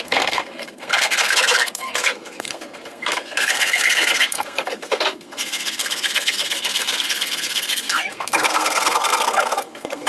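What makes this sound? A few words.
woodworking tools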